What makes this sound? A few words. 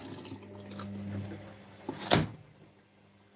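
washing machine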